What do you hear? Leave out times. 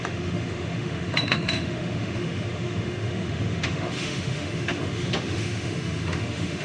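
Stir-frying in a wok: a metal spatula scrapes and clinks against the pan over a steady background hiss, with a few sharper metallic clinks.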